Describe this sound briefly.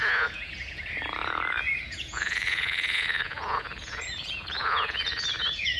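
Frogs croaking in a pond.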